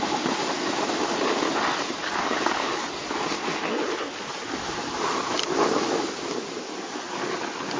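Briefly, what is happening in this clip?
Continuous scraping hiss of sliding over packed snow on a groomed run, swelling and easing with the turns, mixed with wind buffeting the microphone.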